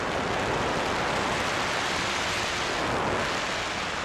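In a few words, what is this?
wind noise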